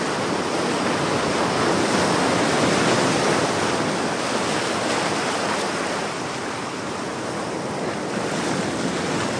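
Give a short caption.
Ocean waves breaking.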